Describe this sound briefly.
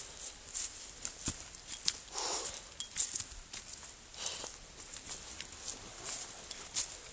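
Irregular footsteps and rustling of someone walking a rocky, leaf-covered mountain path, many short uneven clicks over a steady hiss.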